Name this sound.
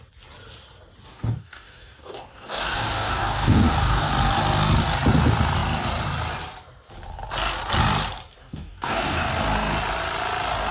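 electric fillet knife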